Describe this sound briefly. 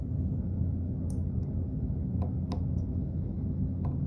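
Small blue electromechanical relay module clicking as it switches, about a dozen sharp, irregularly spaced clicks over a low steady hum.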